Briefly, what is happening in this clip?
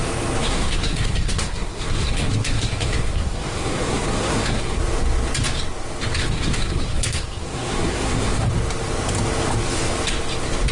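Typing on a computer keyboard: quick runs of keystrokes with short pauses between them, over a faint steady hum.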